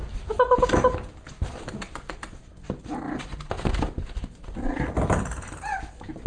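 Six-week-old Cavalier King Charles Spaniel puppies yapping and whining in a series of short, high calls, the loudest near the end, with scattered small clicks and knocks between them.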